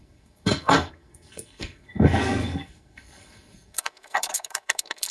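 A knock and a short scrape as chopped avocado and cucumber are slid off a plastic cutting board into a bowl. Then, from about three and a half seconds in, a quick run of light taps from a kitchen knife chopping avocado on the plastic board.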